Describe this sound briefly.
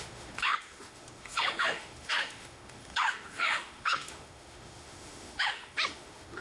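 A 3½-month-old Boston Terrier puppy barking, about nine short barks in uneven bursts.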